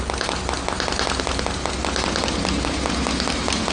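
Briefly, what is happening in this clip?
Hand shock pump being stroked quickly to inflate a RockShox Zeb fork's air spring to 46 psi.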